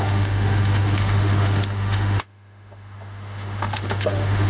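A steady low hum with a few light clicks and rustles from the wiring loom being handled. The sound cuts out suddenly about halfway through, then fades back in over the next couple of seconds.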